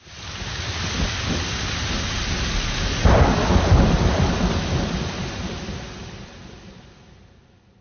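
Rain falling, with a loud rumble of thunder breaking about two and a half seconds in; the storm sound fades out over the last few seconds.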